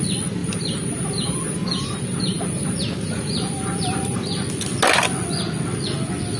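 A bird repeating a short falling chirp about twice a second, over a steady high-pitched whine that breaks off now and then. A brief clatter about four and a half seconds in is the loudest sound.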